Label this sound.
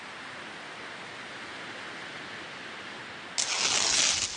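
tarp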